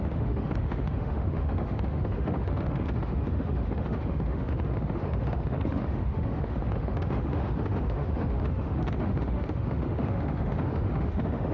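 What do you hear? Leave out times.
Steady wind buffeting the microphone over the noise of a moving train running along the track.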